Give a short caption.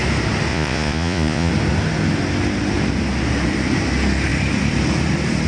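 Road traffic on wet asphalt: motorcycles and cars passing with their engines running and a steady hiss of tyres on the wet road.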